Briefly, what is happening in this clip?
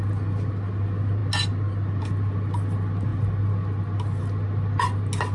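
Stir-frying in a nonstick frying pan: a steady low hum and hiss from the hob and pan under the scraping of a plastic spatula.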